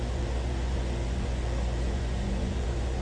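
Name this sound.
hum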